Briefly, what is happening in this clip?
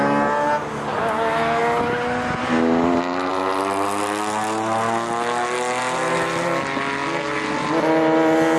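Several cars' engines running hard around a track, their pitch repeatedly climbing under acceleration and dropping back, with more than one engine heard at once.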